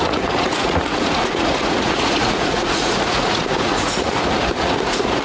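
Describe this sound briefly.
A Class 37 and a Class 26 diesel locomotive working hard together at the head of a train, heard from a coach window: steady engine thrash mixed with the wheels clicking over rail joints.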